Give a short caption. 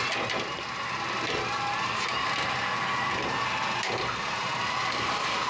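A canning jar lifter clinking against glass canning jars and the metal steam canner: several sharp clinks over a steady hiss.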